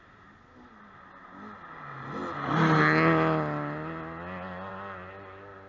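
Rally car passing at speed on a snowy gravel stage. The engine note builds to a loud peak about two and a half seconds in, then drops in pitch and fades as the car goes away.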